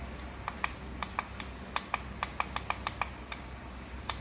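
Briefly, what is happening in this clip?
Keypad buttons of a Loreda hunting camera clicking as they are pressed to step through its setup menu, in irregular runs of quick clicks over a low steady hum.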